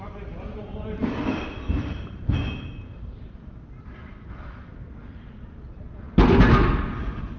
mettmann, kirchplatz, mittags
beladen eines getränkelastwagens, schritte auf kopfsteinpflaser, kirchglocken, mittags
- soundmap nrw
project: social ambiences/ listen to the people - in & outdoor nearfield recordings